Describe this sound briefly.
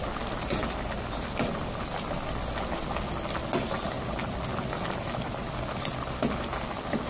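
Insects, likely crickets, chirping steadily and faintly.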